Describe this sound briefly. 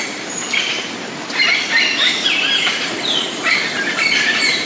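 A chorus of Costa Rican rainforest birds chirping and calling together, many overlapping short calls over a steady background hiss.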